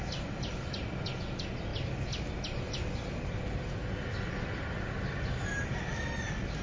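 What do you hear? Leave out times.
Outdoor backyard ambience: chickens calling from a coop.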